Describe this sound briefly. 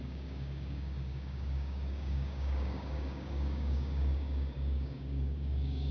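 Steady low rumble of a running motor, with a faint hum riding above it and small rises and falls in level.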